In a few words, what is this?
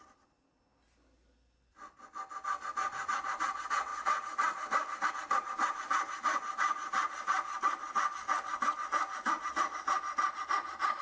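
fret saw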